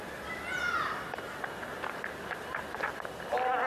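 Cricket stump-microphone sound during a delivery: a brief falling call, then a run of sharp irregular clicks, the loudest about three seconds in as the bat late-cuts the ball, and a voice calling just before the end.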